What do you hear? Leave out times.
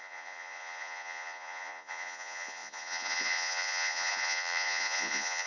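Electric motor and propeller of a Techone Mercury FPV model plane in flight.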